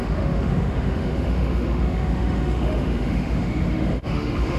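Ferry's engines running with a steady heavy rumble, mixed with wind noise on deck. There is a brief dip in the sound about four seconds in.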